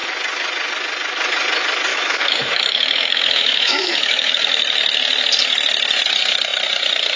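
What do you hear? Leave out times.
Small electric motor and gearbox of a toy tractor running steadily as it drives.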